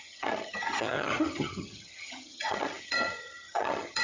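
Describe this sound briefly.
Metal spatula scraping and knocking against a metal kadai while scrambled egg and onion-tomato masala is stirred and sautéd, in irregular strokes, some with a short metallic ring.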